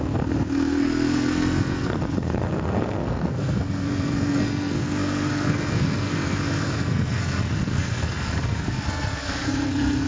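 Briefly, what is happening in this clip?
BMW GS motorcycle engine running under way.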